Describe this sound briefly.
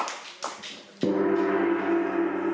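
Audience applause thinning out.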